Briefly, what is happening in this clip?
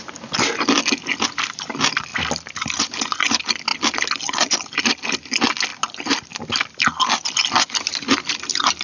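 Close-miked wet chewing and mouth sounds of a person eating kimchi stew with pork belly, many small clicks and crackles running on without pause.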